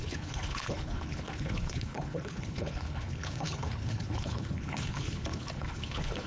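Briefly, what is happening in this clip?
Small waves lapping and slapping against a boat's hull in short irregular splashes, over a low wind rumble.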